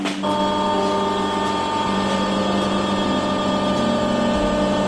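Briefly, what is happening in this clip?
Veneer press running as its platen closes down onto a veneered panel: a steady motor-and-pump hum with several fixed tones.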